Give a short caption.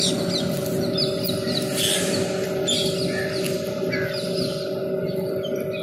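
Outdoor birdsong ambience: several birds calling with short, repeated high chirps, over a faint steady hum.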